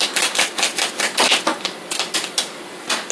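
A tarot deck shuffled by hand, a quick run of crisp papery clicks about five or six a second that stops about two and a half seconds in, followed by one more tap.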